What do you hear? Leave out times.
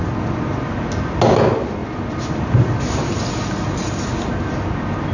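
Cardboard product box being handled on a tabletop.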